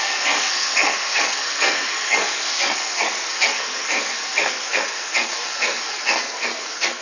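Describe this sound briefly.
Small 1907 Cockerill steam tank locomotive pulling its coaches.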